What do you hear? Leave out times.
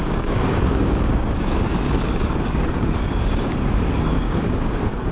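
Wind rushing over the microphone with road and engine noise from a BMW S1000RR sportbike's inline-four cruising at freeway speed, steady throughout.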